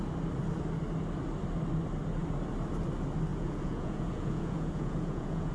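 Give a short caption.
Steady drone of the ferry Ogasawara Maru running at sea: a constant low engine hum under an even rushing noise of wind and water.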